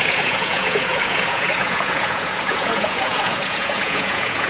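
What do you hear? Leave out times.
Steady rush of water from a waterfall and its stream running over rock.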